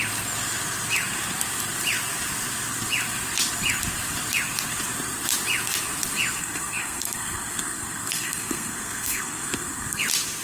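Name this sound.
clicks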